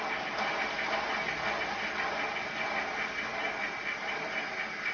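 Sound decoder in a model GWR 57xx pannier tank playing recorded steam locomotive sounds through its small speaker: a steady hiss of steam, as of the engine standing at idle.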